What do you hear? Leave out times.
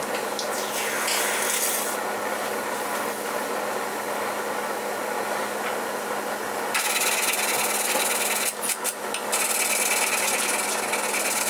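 Hand file scraping back and forth over a steel awl blank held under a filing guide, in steady repeated strokes.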